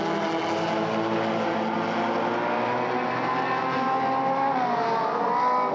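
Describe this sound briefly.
Several small compact dirt-track race cars running laps, their engines overlapping and revving up and down as they go around the oval.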